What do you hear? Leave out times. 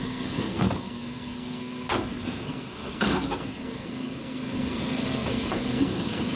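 Side-loading garbage truck's diesel engine running as it pulls up and stands at the kerb, with a dozen or so sharp knocks and clunks from the truck and its bin-lifting arm.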